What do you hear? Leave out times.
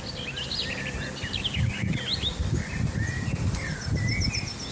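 Several birds chirping and singing over a low background rumble.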